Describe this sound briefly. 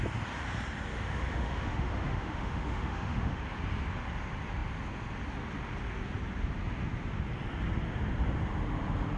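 Road traffic noise: a steady rumble of passing cars.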